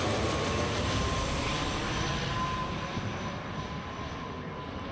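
Twin turboprop engines of an ATR 42-300 at climb power during a go-around, passing overhead and moving away: a broad rumble with a steady high whine, gradually fading.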